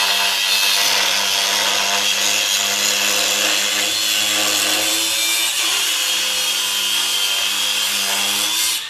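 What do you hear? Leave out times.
WORX WU806 cordless angle grinder spinning up with a high whine.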